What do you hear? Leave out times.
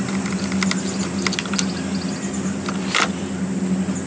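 Scattered clicks and clinks of plastic covers and a metal spanner as a car battery's fuse box cover is opened and a battery terminal is loosened, over a steady low hum.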